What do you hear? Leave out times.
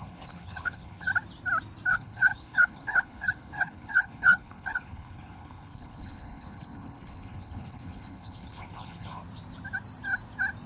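Wild turkey calling.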